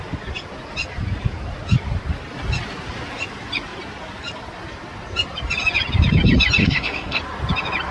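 Birds calling in short, repeated notes about twice a second, rising to a dense burst of chattering calls a little past halfway, with a low thud during the burst.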